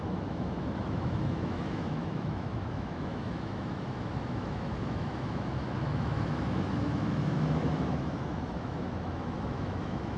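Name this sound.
background noise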